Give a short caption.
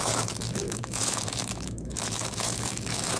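Clear plastic packaging and a paper mailer crinkling and rustling as a parcel is handled and pulled open by hand, in irregular bursts with short pauses.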